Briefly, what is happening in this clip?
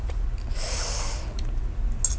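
A metal spoon and fork clicking against a ceramic plate a few times while fish is picked apart.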